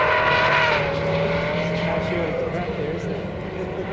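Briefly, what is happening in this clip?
Modified GTS sedan's V8 engine heard at a distance, its note rising and falling as the car is driven sideways.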